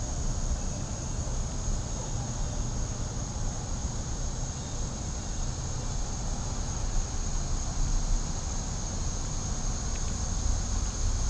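Steady high-pitched insect chorus, one unbroken shrill tone, over a low rumble.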